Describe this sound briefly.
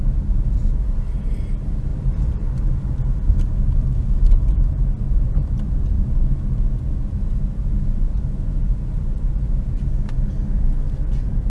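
A car driving at a steady speed, its engine and tyres making a steady low rumble heard from inside the cabin.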